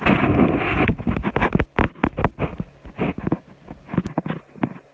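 Handling noise from a phone being set up and adjusted: a rustle, then a run of irregular knocks and taps against the phone that stop about four and a half seconds in.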